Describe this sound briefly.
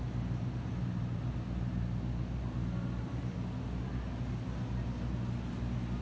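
Steady low hum of workshop machinery in a steel fabrication shop, running evenly with no distinct knocks or bangs.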